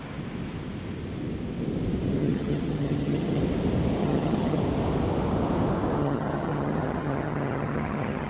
太麻里海岸, Taimali Township, Taiwan - Sound of the waves
At the beach, Sound of the waves, birds sound
Zoom H2n MS+XY